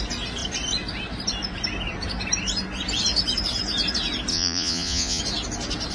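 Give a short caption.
Caged European goldfinches twittering and chirping continuously, many quick high notes and trills overlapping.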